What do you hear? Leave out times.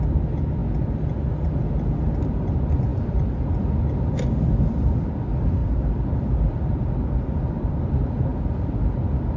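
Car driving on a highway, heard from inside the cabin: a steady low rumble of tyres and engine that does not change throughout.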